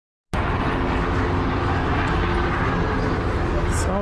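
Dead silence, then about half a second in, loud steady street noise cuts in abruptly: a heavy low rumble of city traffic with a faint engine hum.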